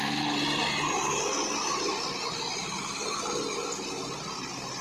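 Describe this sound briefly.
Trakstar 545 tractor's four-cylinder diesel engine running steadily under load while its rotavator churns wet paddy mud. It grows louder as the tractor comes close.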